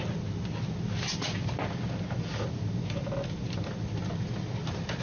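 Light scattered taps and rubs as a plastic rear spoiler is pressed and shifted on a cardboard template, its mounting studs pushing into the cardboard, over a steady low hum.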